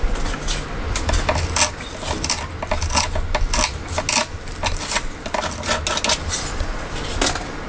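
Pliers nibbling at the edge of a glass pane: irregular crunching and sharp clicks of glass breaking off, with a low steady rumble underneath.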